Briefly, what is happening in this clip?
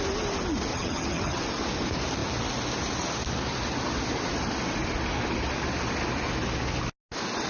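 Steady rush of spring water pouring over rocks into a pool.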